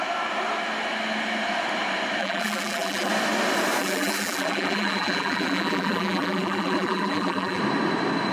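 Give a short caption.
Stadler Variobahn light-rail tram running along the track in an underground station.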